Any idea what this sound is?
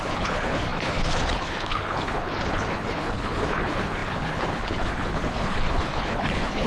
Soundscapes > Nature
The Normandy sea 2
English Channel sea from normandie, Granville. Recorded on December 31, 2025 with Stogie's microfon in a ZOOM F3.